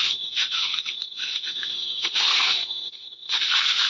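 Dry leaves crushed and crumbled between bare hands, crunching and crackling in irregular bursts, loudest a little past two seconds in. A steady high-pitched drone runs underneath.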